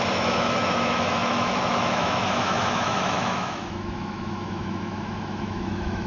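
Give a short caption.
New Holland T8.360's FPT Cursor 9 six-cylinder diesel engine running steadily under load while pulling a reversible plough.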